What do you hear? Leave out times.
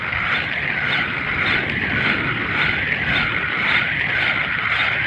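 Fishing reel being cranked to retrieve line.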